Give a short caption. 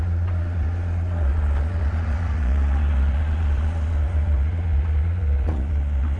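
Gehl 5635DX skid steer loader's engine running steadily just after start-up, while its loader arms lift and lower the bucket. A few short knocks and clunks sound over the engine.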